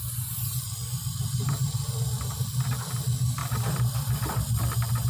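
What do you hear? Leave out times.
Steady hissing of gas at the fridge's evaporator tubing, swelling and fading in strength, over a low hum that drops out now and then, with a few light clicks.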